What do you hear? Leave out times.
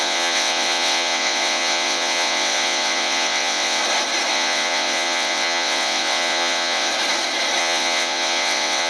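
Fast, turbulent river water rushing over stones: a steady, even rushing noise.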